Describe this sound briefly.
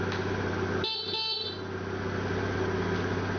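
Suzuki Address V50 scooter's 49cc fuel-injected engine running steadily.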